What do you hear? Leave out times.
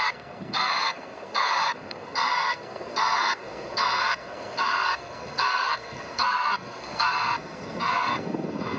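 Mack plow truck backing up.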